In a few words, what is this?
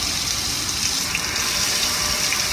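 water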